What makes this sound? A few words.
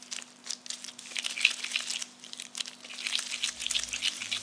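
cookie dough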